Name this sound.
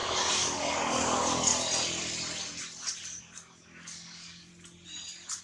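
leaves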